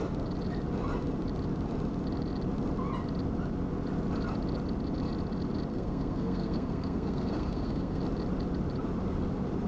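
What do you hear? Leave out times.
Steady running rumble of a Taiwan Railway diesel train heard from inside the carriage, with faint scattered clicks and a faint high tone that comes and goes.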